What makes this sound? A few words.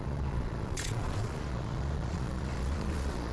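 traffic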